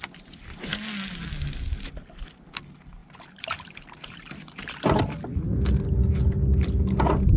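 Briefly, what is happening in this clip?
A topwater bass lure being retrieved on a baitcasting reel: light clicks and handling noise from the reel, with small splashes of the lure on the surface.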